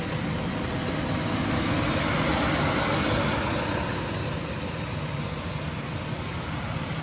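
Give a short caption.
Steady low rumble of road traffic and engines, swelling louder a couple of times.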